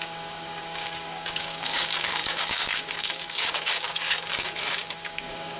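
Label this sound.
card pack wrapper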